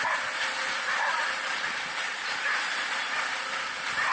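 Caterpillar 416E backhoe loader running, a steady hissing machine noise from its engine and hydraulics, with a few short louder bursts.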